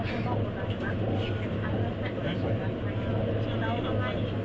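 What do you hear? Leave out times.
Steady running noise inside a carriage of a JR East E257 series limited express electric train at speed: a constant low hum over the rumble of the wheels on the rails.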